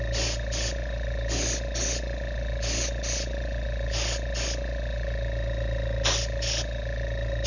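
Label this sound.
spray gun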